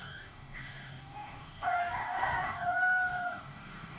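A rooster crowing once, faint, starting about two seconds in and lasting nearly two seconds.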